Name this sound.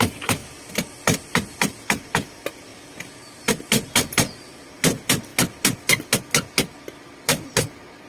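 knocking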